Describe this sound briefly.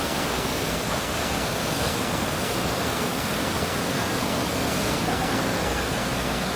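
The Calavon river in flood, a swollen muddy torrent rushing past at high volume: a steady, loud rush of water with no let-up.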